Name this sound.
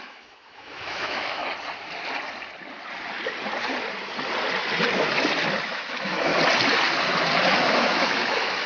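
waves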